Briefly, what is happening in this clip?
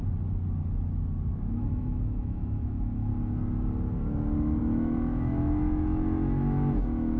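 Land Rover Defender 110's supercharged 5.0-litre V8 under acceleration.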